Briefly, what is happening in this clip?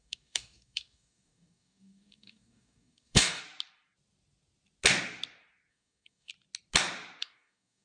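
Toy cap-gun revolver firing plastic eight-shot ring caps: a few light plastic clicks as the cylinder is loaded and closed.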